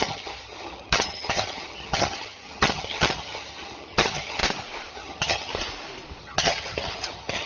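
Semi-automatic pistol shots fired one after another, mostly in quick pairs about a second apart, as a shooter works through a practical shooting stage.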